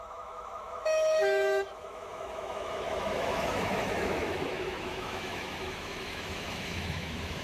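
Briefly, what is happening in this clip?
A freight train approaches with a hum that grows louder.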